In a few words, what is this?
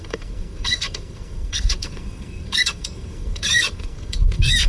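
squeak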